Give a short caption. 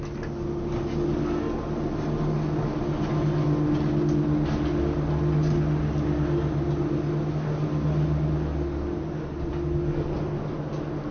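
Gondola lift station machinery running with a steady, pitched mechanical hum.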